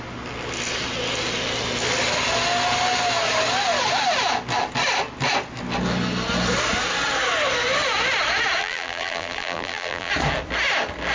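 Cordless drill working into a wooden two-by-four: a steady run of a few seconds, a cluster of short stop-start bursts, a second long run, then more short bursts near the end, the motor's pitch wavering as it loads up.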